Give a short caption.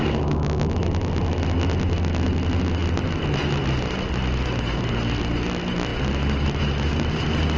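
Sea-Doo personal watercraft engine running under way, its pitch rising and falling several times as the throttle changes, with wind and water noise.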